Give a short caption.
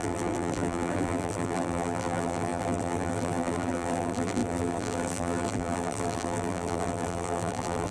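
Cessna 172 Skyhawk's engine and propeller running at idle, heard from inside the cabin during the landing roll, with the wheels rumbling on the runway.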